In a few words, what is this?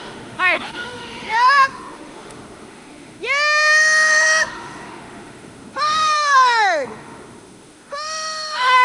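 curlers shouting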